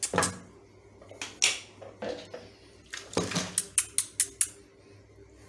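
Water splashing and squelching in a plastic basin as hands scrub a wet English Angora rabbit's soapy fur, with a quick run of sharp splashes about three and a half seconds in.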